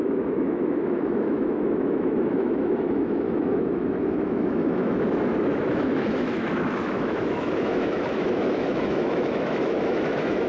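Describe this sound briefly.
LNER V2 three-cylinder steam locomotive Green Arrow working a passenger train, its exhaust and rolling coaches growing louder as it approaches.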